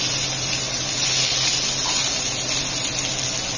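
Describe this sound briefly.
Fish steaks shallow-frying on low heat in a few tablespoons of oil on a flat dosa pan, giving a steady frying sizzle.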